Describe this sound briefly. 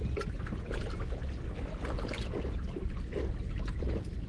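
Seawater sloshing and trickling in the gaps between concrete tetrapod blocks, with irregular splashes and gurgles over a low steady rumble.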